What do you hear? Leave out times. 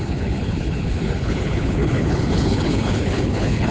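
Freight train cars rolling past close by: a steady loud rumble and clatter of steel wheels on the rails, with clickety-clack over the rail joints.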